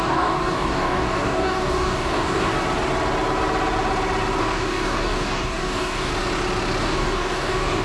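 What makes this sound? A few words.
tractor engine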